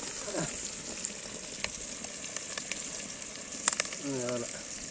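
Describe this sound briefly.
Sliced shallots sizzling as they fry in hot oil in an aluminium pot, stirred with a metal spoon that clinks against the pot now and then.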